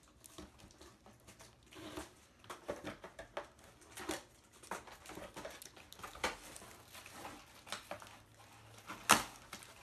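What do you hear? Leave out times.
A cardboard box being handled while a replica championship belt is worked out of it: irregular rustling, scraping and light knocks.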